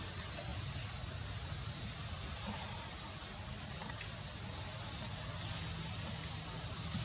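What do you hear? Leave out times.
Forest insects trilling steadily on one high, unbroken tone, with a low rumble underneath.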